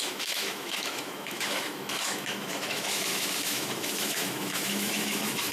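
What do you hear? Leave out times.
Small square diamond-painting drills rattling and sliding across a plastic tray as it is tilted and shaken, with many sharp little clicks.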